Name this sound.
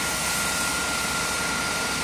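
fire engine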